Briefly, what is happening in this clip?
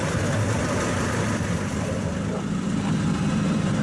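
Alstom Citadis low-floor trams running past on their rails, a steady noise of motors and wheels mixed with street traffic.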